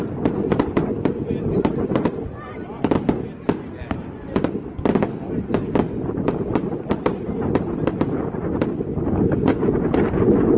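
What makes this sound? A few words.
fireworks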